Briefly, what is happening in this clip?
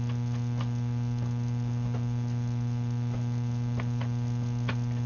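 A steady electrical mains hum, with a few faint, scattered clicks of a small screwdriver and screws on a laptop hard disk's metal caddy as the drive is unscrewed from it.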